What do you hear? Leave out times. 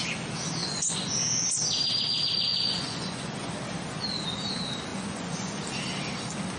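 Birds chirping.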